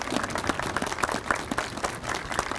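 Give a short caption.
A small audience applauding, many hands clapping at once.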